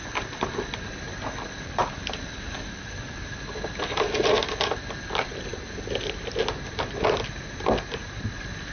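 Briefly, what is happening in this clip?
Cats eating dry kibble from bowls.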